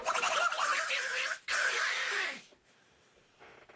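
A man's Donald Duck impression, made by forcing air through a pocket between his tongue and left cheek: a long run of unintelligible duck talk, a brief break about one and a half seconds in, then another short burst that stops well before three seconds in.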